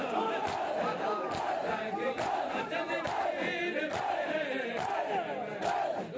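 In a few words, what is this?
chest-beating crowd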